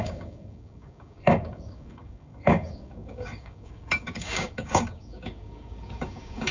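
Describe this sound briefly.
Sharp metallic clinks and ticks of a spanner working the screws of a crankcase-splitting puller on a two-stroke motorcycle engine, as the cases are drawn apart. A dozen or so loud clinks come at irregular spacing.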